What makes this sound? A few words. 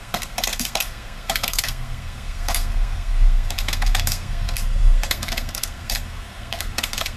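calculator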